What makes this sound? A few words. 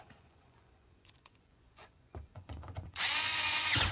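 power screwdriver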